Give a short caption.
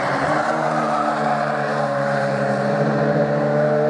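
Cars driven hard past one after another, their engines revving up and dropping back through gear changes. The sound switches abruptly several times from one car to the next.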